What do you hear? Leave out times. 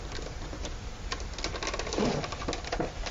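A cardboard figure box being opened and tipped out, its clear plastic blister tray sliding free.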